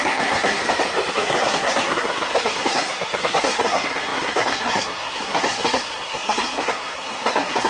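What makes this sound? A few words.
freight train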